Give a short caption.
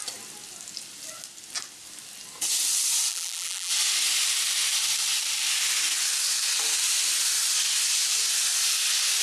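A metal spatula scrapes and stirs in a wok while garlic and spices fry in oil, with many quick scraping strokes over a light sizzle.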